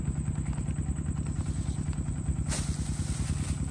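Small motorcycle engine idling with a steady, rapid low putter. A brief rush of hiss comes in near the end.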